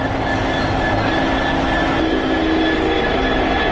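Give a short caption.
Class 66-hauled freight train rolling past: a steady rumble of wheels on the track with a thin, high-pitched wheel squeal.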